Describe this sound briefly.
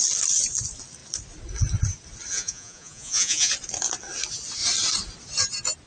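Close handling noise from a rifle with a thermal scope being shifted.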